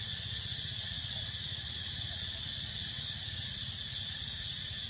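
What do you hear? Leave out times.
Steady, unbroken high-pitched chorus of insects buzzing, over a low steady rumble.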